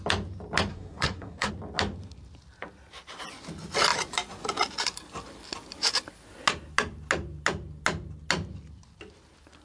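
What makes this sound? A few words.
hammer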